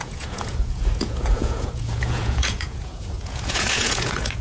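Close rustling and crinkling handling noise from a gloved hand and fleece sleeve moving over dry dirt, pebbles and bones. There are a few sharp clicks, and a longer scratchy rustle comes about four seconds in.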